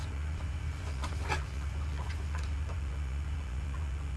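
Paper and packaging handled: a few short rustles and light taps over a steady low electrical hum.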